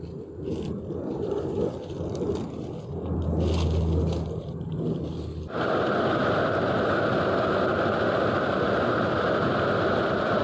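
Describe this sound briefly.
Small garden waterfall splashing into a pool.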